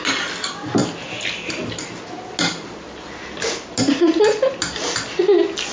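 Metal fork clicking and scraping on a plastic plate of noodles, with mouth noises of eating. Brief muffled vocal sounds come in the second half.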